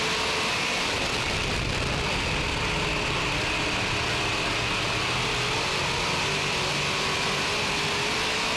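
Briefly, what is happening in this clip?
Dirt-track race car engine heard from inside the cockpit, very loud and continuous. Its pitch rises and falls as the car throttles on and off around the oval, over a steady rush of wind and tyre noise.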